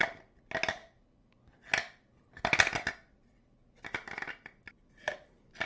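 Aztec Passage wooden puzzle box shaken hard in quick irregular bursts, the loose piece inside rattling and clacking about seven times. The box is being shaken to work the long piece out.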